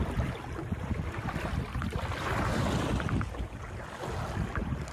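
Water rushing and lapping along the hull of a 1972 Pearson 26 sailboat under sail at about 4.5 knots, with wind on the microphone. The rush swells about two seconds in and eases again.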